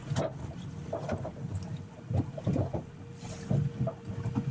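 Electric deep-drop reel winding in slowly on a hooked fish, a faint steady whine that stops near the end. Over it, wind gusts on the microphone and water slaps against the boat, with scattered small knocks.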